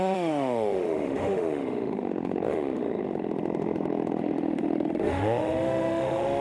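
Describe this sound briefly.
Ported Stihl MS 660 two-stroke chainsaw bucking thin limbs.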